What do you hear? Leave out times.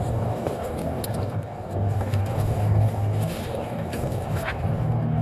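A 27 mm socket and half-inch ratchet backing out a timing chain tensioner: a few scattered light metallic clicks and scrapes over a steady low hum.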